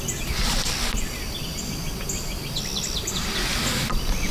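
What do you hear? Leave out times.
Hunter imitating a turkey gobble with his voice, hand shaking his throat.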